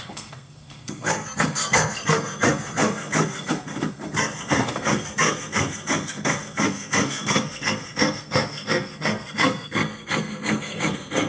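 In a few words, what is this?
jeweller's tools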